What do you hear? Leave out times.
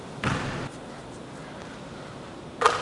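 Basketball bouncing on a hardwood gym floor.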